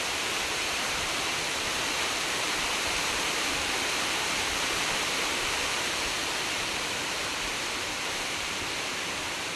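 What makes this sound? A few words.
steady noise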